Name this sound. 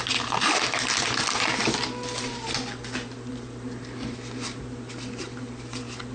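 card pack wrapper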